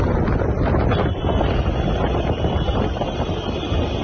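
Loud wind buffeting the microphone of a phone filming from a moving vehicle: a steady, deep rushing noise, with the vehicle's running noise underneath.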